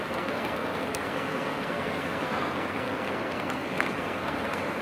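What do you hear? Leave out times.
Several cats eating wet food from a small plastic tray, with a few faint clicks and smacks of chewing over steady background noise.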